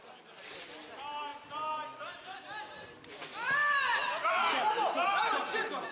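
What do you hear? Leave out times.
Indistinct shouting and chatter from players and coaches on a football pitch.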